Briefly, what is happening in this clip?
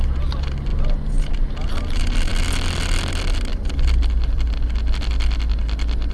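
Car driving, heard through a dashcam microphone inside the cabin: a loud, low rumble of engine and road noise with frequent clicks and knocks.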